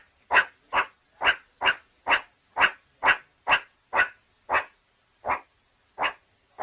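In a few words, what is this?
meerkat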